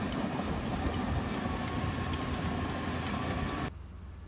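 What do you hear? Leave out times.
Heavy diesel earthmoving machine working, its engine running under loud metallic clanking and rattling.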